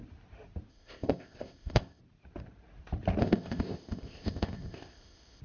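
Camera handling noise: the microphone rubbing and bumping against clothing, giving irregular thumps, knocks and rustling.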